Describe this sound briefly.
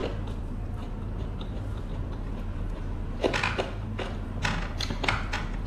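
Close-up eating sounds: a few soft chewing clicks.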